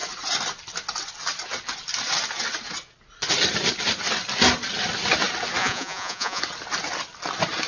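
Aluminium foil crinkling and crackling as it is pulled off and bunched up by hand, with a short break about three seconds in.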